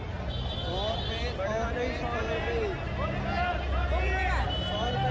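Crowd babble of a busy outdoor market: many overlapping voices of shoppers and vendors, none clear, over a steady low rumble of traffic.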